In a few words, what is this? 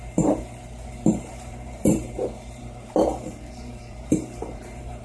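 tabletop knocks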